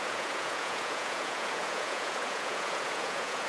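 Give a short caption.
Shallow mountain creek rushing over a rocky bed: a steady, unbroken rush of water.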